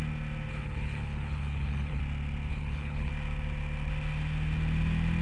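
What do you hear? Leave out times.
Honda VTR1000 SP1's V-twin engine heard onboard at track speed.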